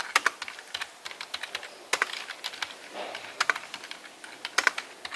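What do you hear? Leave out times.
Typing on a computer keyboard.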